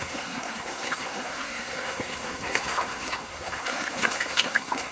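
Water sloshing and trickling softly in a shallow plastic koi bowl as a hand moves a koi through it, with a few small splashes in the second half.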